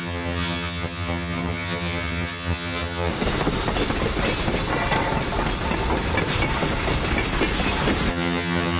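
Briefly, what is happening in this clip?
Alco diesel locomotive train on the rails.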